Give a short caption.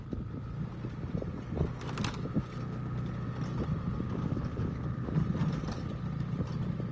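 ATV engine running steadily while it tows a wheeled roping dummy, with a higher whine that comes and goes.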